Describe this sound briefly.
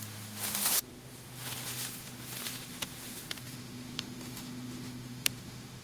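Crumpling, tearing and rustling of fire-starting material as a campfire is built and lit, coming in irregular bursts with sharp clicks and pauses between them.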